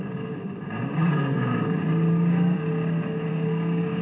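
Hudson Hornet race car's engine revving up about a second in, then held at a steady, high rev.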